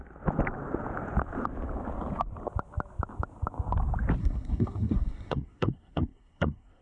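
Water rumbling and sloshing against a camera held underwater, muffled, with knocks and bumps from handling. Four sharp clicks come about five and a half seconds in. The sound then drops away as the camera comes up out of the water.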